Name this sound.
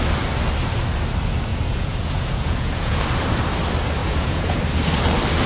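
ocean waves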